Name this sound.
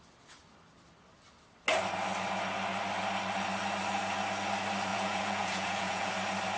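lathe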